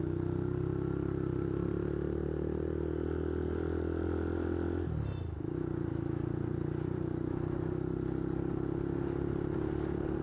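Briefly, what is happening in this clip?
Motorcycle engine running steadily while riding. The engine note rises a little.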